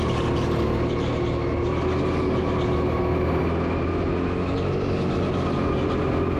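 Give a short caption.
Go-kart engine running hard at steady high revs.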